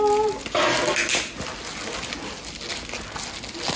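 Clear plastic bag crinkling and rustling as a small wooden toy is pulled out of it by hand, loudest about a second in, then softer rustling with a brief flurry near the end.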